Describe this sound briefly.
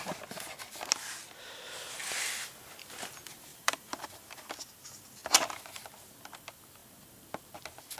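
Handling noise from a camera being moved and repositioned: scattered light clicks and knocks.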